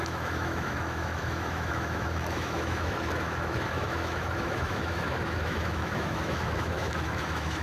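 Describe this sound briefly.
Motorcycle engine running steadily at cruising speed, with road and wind noise.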